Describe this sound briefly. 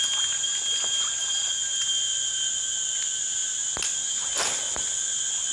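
A steady, high-pitched chorus of forest insects, several constant shrill tones layered together.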